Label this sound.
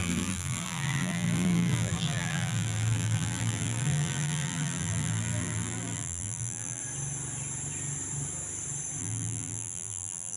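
rooster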